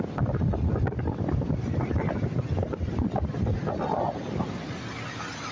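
Wind buffeting hard on the microphone of a moving rider, with road and traffic noise underneath; the buffeting eases a little near the end.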